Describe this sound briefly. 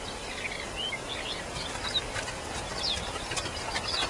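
Small birds chirping.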